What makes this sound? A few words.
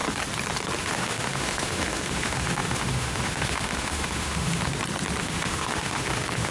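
rain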